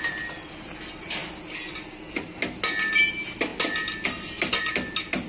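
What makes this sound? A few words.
power tool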